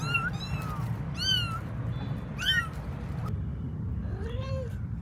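Young kittens mewing: four short, high, thin cries in the first three seconds, then a lower meow just after the middle.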